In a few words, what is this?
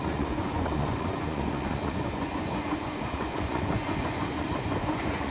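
steam train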